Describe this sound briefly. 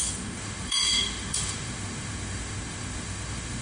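Crockery and utensils clinking: four sharp clinks.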